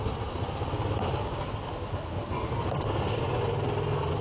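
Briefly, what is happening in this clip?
A motor vehicle engine running steadily.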